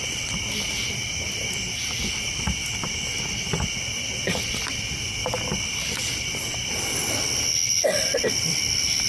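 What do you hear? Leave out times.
Steady chorus of night insects chirping at several pitches, with a scattering of sharp pops and crackles.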